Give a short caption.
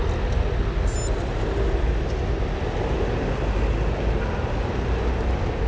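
City traffic heard from a moving bicycle: vehicle engines running close alongside, over a steady low rumble of wind on the microphone and road noise.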